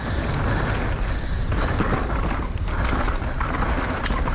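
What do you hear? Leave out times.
Downhill mountain bike descending fast: steady wind buffeting on the camera microphone over tyres running on loose, dusty dirt, with scattered clicks and rattles from the bike.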